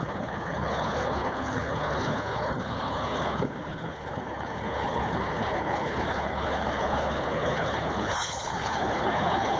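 Steady low rumble of an idling semi truck, with a short, sharp hiss of air about eight seconds in.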